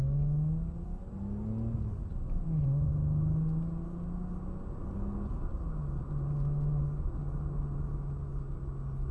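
Car engine heard from inside the cabin, accelerating away and shifting up through the gears: the engine note rises, drops back at gear changes about two and a half and five and a half seconds in, then holds steady at cruising speed.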